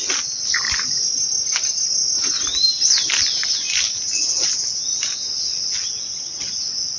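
Steady high-pitched drone of insects, with faint footsteps on a dirt road and a brief bird chirp about three seconds in.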